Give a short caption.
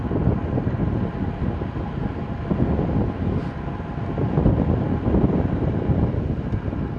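Wind buffeting and rushing over the microphone of a camera riding along on a bicycle at speed, a steady gusting roar.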